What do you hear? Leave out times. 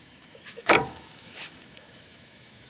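A pancake being flipped with a spatula in a frying pan on a camping gas stove: two sharp knocks of spatula and pan.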